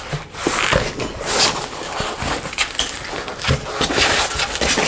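Foam packing rustling and scraping as an aluminium engraver rail is worked loose and lifted out of a cardboard box, with a few knocks of the rail against the box.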